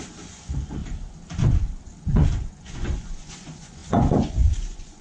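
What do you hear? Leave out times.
Footsteps on a wooden floor.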